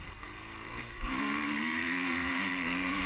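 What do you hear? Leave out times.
Dirt bike engine being ridden hard, revving up and dropping back over and over as the throttle is opened and shut, with the pitch rising through each pull and falling on each lift-off.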